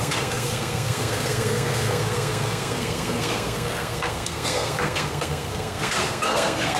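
Scattered clinks and clatters of metal pans, trays and dishes at a restaurant buffet and open kitchen, some ringing briefly, over a steady low hum.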